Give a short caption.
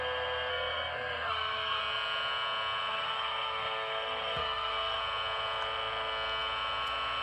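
A steady mechanical hum made of many stacked tones, like a motor running, whose pitch glides up and settles back down a few times.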